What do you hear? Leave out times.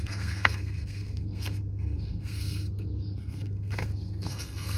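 A sheet of paper being folded and its crease pressed flat by hand on a table: bursts of papery rustling and rubbing.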